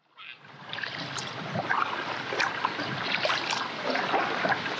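Creek water rushing and splashing over rocks in a small set of rapids, a steady babble with little splashes in it. It rises in about half a second in and then runs on evenly.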